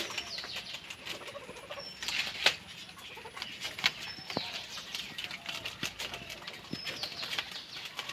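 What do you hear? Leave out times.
Guinea pigs and rabbits chewing and tugging at jackfruit leaves: a scatter of crisp crunching clicks and leaf rustling.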